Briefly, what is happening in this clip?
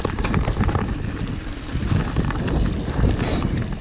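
Wind buffeting a mountain bike rider's camera microphone over the noise of knobbly tyres rolling on a dirt trail. The bike clatters and knocks over bumps and roots.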